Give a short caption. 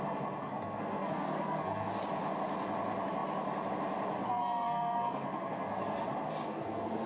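Sound-fitted O gauge model Class 55 Deltic diesel locomotive running slowly, its speaker playing a steady diesel engine sound.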